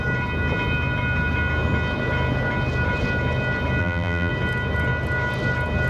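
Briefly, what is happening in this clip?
Union Pacific GE Evolution-series diesel locomotive sounding its multi-note air horn in long blasts as the train approaches, over a steady low engine rumble.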